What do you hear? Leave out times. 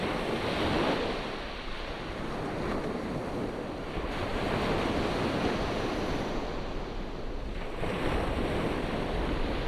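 Sea waves breaking on the beach.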